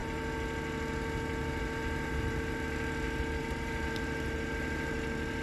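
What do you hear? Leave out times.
Compact tractor's engine running steadily, with a constant whine in its note, as its front loader pushes a heavy load across the ground.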